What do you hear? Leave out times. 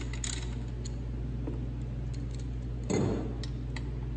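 Metal tools and parts clinking on a workbench.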